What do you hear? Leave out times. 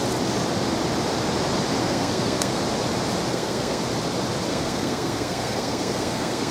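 Steady outdoor ambience.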